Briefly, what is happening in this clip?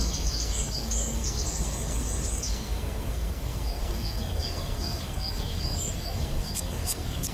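Forest ambience: small birds chirping in short, high, evenly repeated calls, with bursts of rapid trilling, over a low steady rumble.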